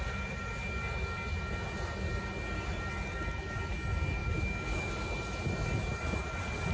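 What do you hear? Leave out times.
Freight train autorack cars rolling past at a grade crossing: a steady rumble and clatter of steel wheels on the rails.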